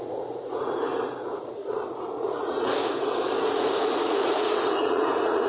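Komatsu D85ESS-2 crawler bulldozer's diesel engine running under load as the machine crawls on its tracks. It gets louder about half a second in and again about two seconds in, with a high whine over it that grows stronger from about halfway.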